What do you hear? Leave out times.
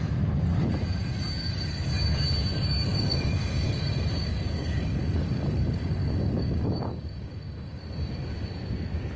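Freight train cars rolling steadily past on the track, a continuous rumble and clatter of steel wheels on rail.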